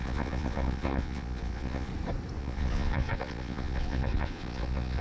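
Handling noise in a small fishing boat: irregular knocks and clicks from the rod, baitcasting reel and boat, the loudest a pair about three seconds in and another about a second later, over a steady low rush of wind on the microphone.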